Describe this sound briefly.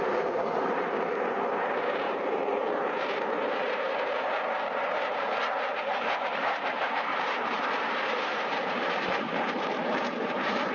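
F-22A Raptor stealth fighter's twin Pratt & Whitney F119 turbofan jet engines, a loud, steady rushing jet noise as the fighter flies past.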